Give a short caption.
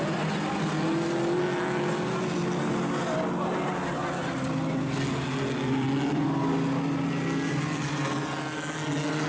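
Engines of several compact Outlaw Tuner race cars running laps on a dirt oval, several engine notes overlapping and rising and falling in pitch as the cars accelerate and lift.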